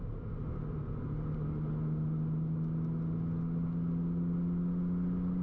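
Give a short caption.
BMW Z4's 3.0-litre six-cylinder engine heard from inside the cabin, pulling hard under acceleration.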